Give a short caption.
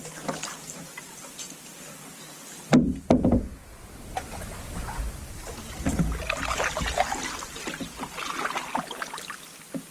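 A Northstar Northwind 16 canoe being paddled: the swish and splash of paddle strokes in the water.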